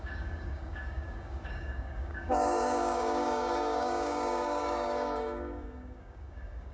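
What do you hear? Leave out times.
Locomotive air horn of a CN GE ET44AC sounding the grade-crossing signal: two long blasts, a short one and a final long one. Underneath is the steady low rumble of the moving freight train, with covered hopper cars rolling past.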